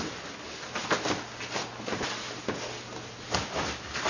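Soft rustling and scattered light taps as a pair of Nike Dunk sneakers are pulled on and worked into place by hand.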